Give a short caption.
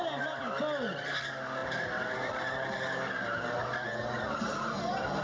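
Engine of a first-generation Mazda MX-5 Miata revving hard, its pitch rising and falling over and over while the car drifts in circles. The tyres skid and squeal on the wet pad.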